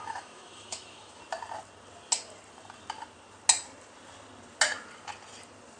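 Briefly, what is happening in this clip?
Metal spoon clinking and scraping against glass as thick mango pulp is scooped from a glass bowl into a glass pitcher.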